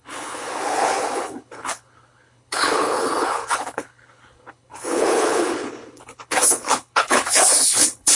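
Latex balloon being blown up by mouth: three long, forceful breaths into it, each about a second, with quick inhales between. Near the end comes a run of short sharp sounds.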